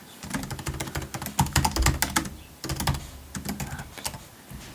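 Typing on a computer keyboard: quick runs of key clicks in two bursts with a short pause about halfway through.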